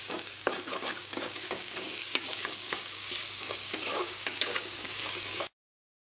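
Chopped vegetables frying in a metal pot while a spoon stirs them: a steady sizzle with frequent clicks and scrapes of the spoon against the pot. The sound cuts off abruptly near the end.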